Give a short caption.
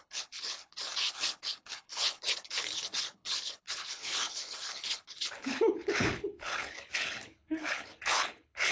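Turkish lira coins slid and scraped by hand across a wooden tabletop as they are sorted and counted, a dense run of rubbing and clinking.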